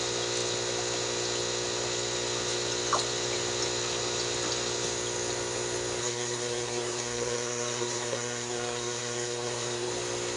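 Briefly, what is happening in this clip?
Aquarium air pump humming steadily, with water bubbling from the sponge filter it drives.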